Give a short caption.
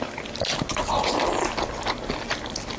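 Close-miked eating: a person chewing and crunching food, with a steady run of small crisp clicks.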